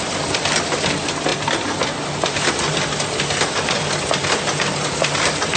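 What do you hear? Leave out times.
Brehmer 381/3 book thread-sewing machine running, sewing signatures fed over its saddle: a dense, rapid mechanical clatter over a steady motor hum.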